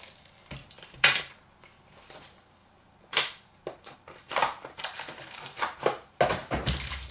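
A sealed hockey card box being cut and pried open by hand: scattered clicks and knocks of the tool and box with short rustles and scrapes of packaging, and a dull thump about six and a half seconds in.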